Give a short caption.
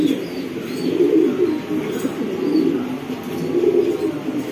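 Magpie pouter pigeons cooing.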